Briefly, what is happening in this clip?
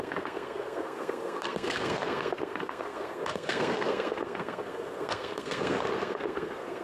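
A consumer firework battery (Röder Blackboxx 'Süßes Gift') firing shot after shot, with bursts of stars and dense crackling.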